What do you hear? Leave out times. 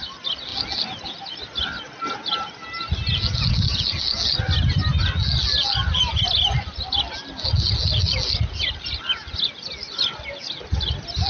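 Eagle chick calling.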